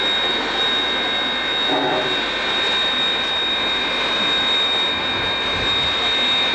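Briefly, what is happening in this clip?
Steam locomotive 934 standing at a platform with steam blowing off, a steady hiss.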